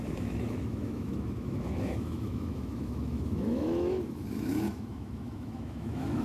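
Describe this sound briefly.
Several winged dirt sprint cars' V8 engines circling the track, a steady engine din with repeated rising and falling pitch as cars rev and pass.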